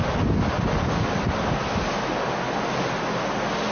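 Steady room hiss with a faint low hum, and a few low, muffled thumps in the first second and a half.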